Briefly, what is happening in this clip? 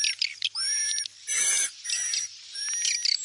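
Swiftlet calling (lure) sound: a dense mix of swiftlet chirps and twittering, repeated in quick runs.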